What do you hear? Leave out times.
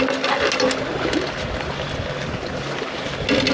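Soft plastic squeeze pouch of a Sawyer Mini water filter crinkling as it is handled.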